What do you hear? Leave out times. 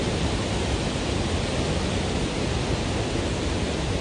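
Steady rush of a cascading waterfall and white-water creek below a suspension bridge.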